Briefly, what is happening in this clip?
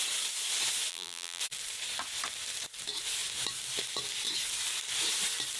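Sliced onion, scallion and chilli sizzling in hot oil in a wok while a metal spatula stirs them, with scraping and frequent light clicks against the wok: the aromatics being fried until fragrant.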